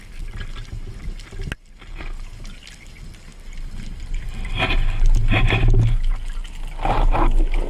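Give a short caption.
Underwater sound picked up through a diving camera's waterproof housing.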